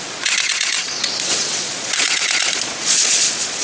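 Airsoft gun firing three short automatic bursts, each a rapid run of sharp snapping shots at roughly a dozen a second.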